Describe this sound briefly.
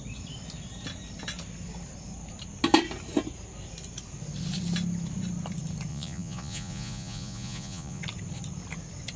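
Rural outdoor ambience: a steady high drone of insects with short bird chirps now and then.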